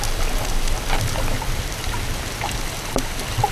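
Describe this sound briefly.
Underwater sound picked up through a camera housing: a steady low rumble of water moving past, with scattered faint crackles.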